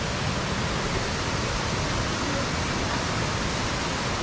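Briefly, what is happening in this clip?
Steady rushing of a large waterfall, the Krka river cascading over its travertine steps.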